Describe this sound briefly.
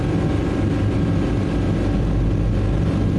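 Fishing boat's engine running steadily at an even pace, heard close up from on deck.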